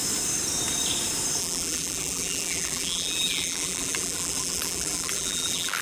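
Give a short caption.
Tropical rainforest insects in a steady, high-pitched chorus, with many short, falling bird calls scattered through it and a few sharp clicks.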